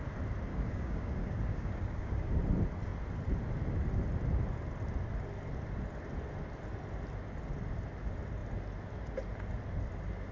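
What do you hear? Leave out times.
Steady low rumble of riding a hybrid bicycle: its tyres rolling over a wet paved path and air rushing past the bike-mounted microphone.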